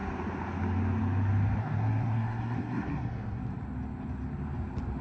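A loaded truck's diesel engine pulling away, its steady hum slowly fading as the truck drives off down the road.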